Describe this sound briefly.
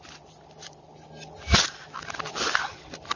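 Sticky crackling and clicking as a rainbow-shaped slab of clay is peeled up off slime.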